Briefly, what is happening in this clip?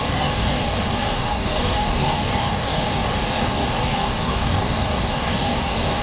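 Steady mechanical drone of workshop machinery: an even noise with several constant hum tones, unchanging throughout.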